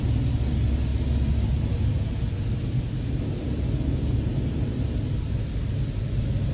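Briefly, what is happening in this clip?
Touchless car wash's high-pressure water jets spraying the car's roof and windows, heard inside the cabin as a steady low rumble with hiss.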